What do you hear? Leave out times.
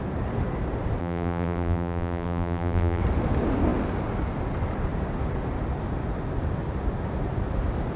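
Steady rush of wind across the microphone of a paraglider in flight, an even noise heaviest in the low range.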